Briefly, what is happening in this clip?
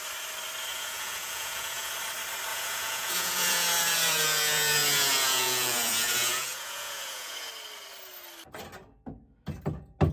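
Corded angle grinder with a cutting disc cutting through sheet steel, its whine dropping in pitch as it bites and rising as the load eases.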